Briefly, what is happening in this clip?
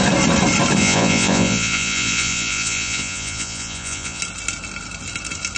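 Hot oil sizzling and crackling around popcorn kernels in a glass-lidded pan on a gas burner, before the kernels have begun to pop.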